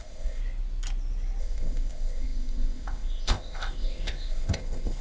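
Scattered, irregular clicks and taps of a pin and lock pin being fitted onto a power weeder's hexagonal rotor shaft, over a steady low hum.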